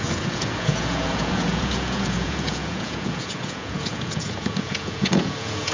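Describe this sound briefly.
Sharp clicks and knocks of a screwdriver and hard plastic trim being handled while the screws of a car's plastic cowl cover below the windscreen are undone.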